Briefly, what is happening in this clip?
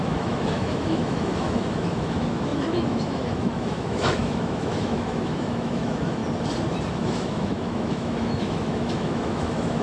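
Passenger express train heard from aboard its coach while running into a station: a steady rumble of wheels on rail with a low hum. Sharp ticks and clicks come in clusters, as the wheels run over points and crossings at the junction approach.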